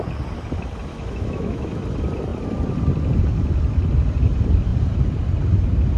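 Deep, uneven rumble of large diesel truck engines running at idle.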